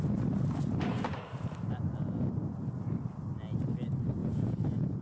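Wind buffeting the camera microphone, a loud low rumble that sets in just after the start and keeps on, rising and falling.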